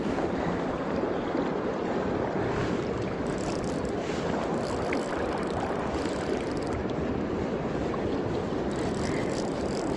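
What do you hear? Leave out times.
Steady rush of a fast, shallow river riffle flowing close by.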